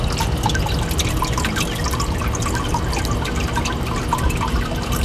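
Water trickling and dripping steadily, with many small splashes over a low rumble.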